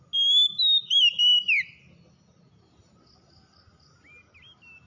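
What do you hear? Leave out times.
Oriental magpie-robin singing.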